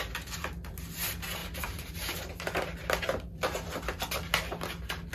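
Paper and cardboard packaging being handled: a run of irregular light rustles, taps and scratches.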